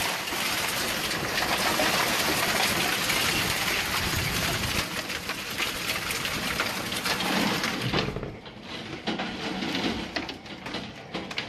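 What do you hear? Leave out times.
Heavy hail and rain pelting down in a thunderstorm, a loud, dense wash of countless hits.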